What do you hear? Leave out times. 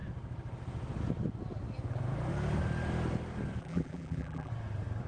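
Small motorcycle engine running while riding along a street.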